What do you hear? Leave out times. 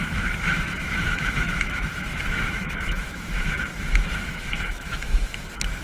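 Electric RC truck driving over grass, its motor and drivetrain giving a steady whine.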